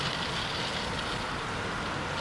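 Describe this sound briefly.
Steady city street noise of traffic.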